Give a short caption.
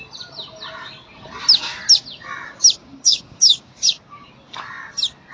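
Lesser whistling duck duckling peeping.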